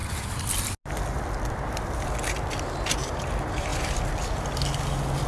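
Rustling and crackling of tomato-plant leaves and stems as hands pick yellow cherry tomatoes, over a steady low outdoor rumble. The sound cuts out for an instant about half a second in.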